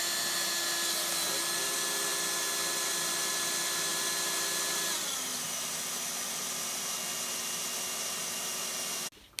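Cordless drill motor running in one steady whine for about nine seconds, settling to a lower pitch about five seconds in and cutting off abruptly near the end.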